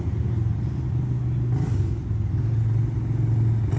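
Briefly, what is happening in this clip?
Mini bike's small engine running and drawing closer, growing steadily louder.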